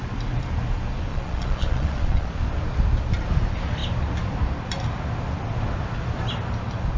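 A low, uneven outdoor rumble, with short high bird chirps every second or two.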